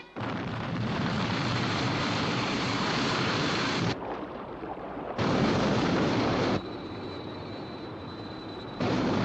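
Jet-rocket roar of the Sky One interceptor launching from the sea and climbing away: a loud, steady rushing roar. It drops back twice, about four seconds in and again around six and a half seconds in, with a thin high whine during the second lull.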